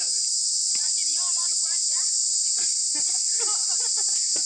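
Steady high-pitched drone of insects, with children's voices calling out now and then and a couple of short sharp knocks.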